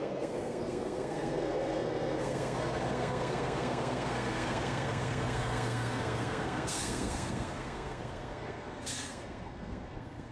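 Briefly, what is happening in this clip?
GO Transit bilevel commuter train rolling past as it leaves the station.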